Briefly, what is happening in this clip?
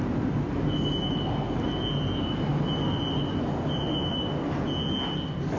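Metro car door warning on a Hangzhou Metro Line 1 Type B train: a short rising four-note chime.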